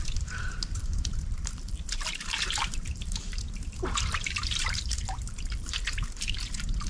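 Water dripping and trickling: irregular drops and small splashes, some with a quick rising plink.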